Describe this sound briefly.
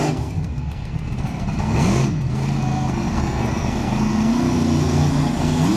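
Monster truck engine revving hard and easing off again and again, its pitch rising and falling with each burst of throttle, with a few brief breaks in the sound.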